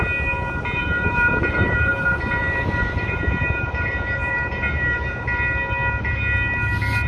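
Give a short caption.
Railroad crossing warning bell ringing steadily while the crossing is activated for an approaching trolley, over a low rumble.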